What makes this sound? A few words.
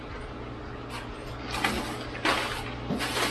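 packing material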